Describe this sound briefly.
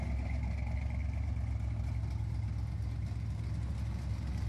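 Big-block Chevrolet V8 engines, a 468 and a 472 cubic inch, idling steadily through their exhausts.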